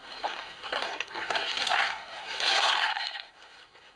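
Plastic food bag crinkling and rustling as cooked pasta is tipped out of it into a bowl, in uneven bursts over about three seconds, followed by a few light clicks near the end.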